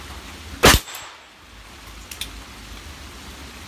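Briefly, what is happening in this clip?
Ruger Wrangler .22 Long Rifle single-action revolver being fired slowly.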